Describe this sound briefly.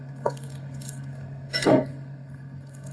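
Metal spoon stirring a soft mash in a glass bowl.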